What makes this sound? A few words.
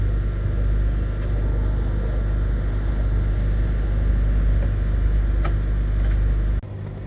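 truck engine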